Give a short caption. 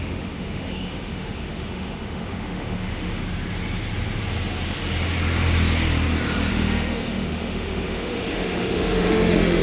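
Motor vehicle engines and road traffic, a steady low hum that swells and fades several times as vehicles pass.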